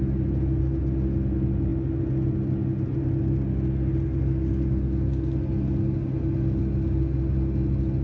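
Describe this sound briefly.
Boeing 757-200's jet engines and airflow heard from a window seat over the wing.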